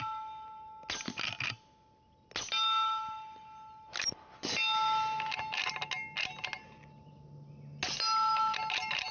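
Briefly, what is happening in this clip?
Integrally suppressed .44 Magnum lever-action rifle firing at steel targets.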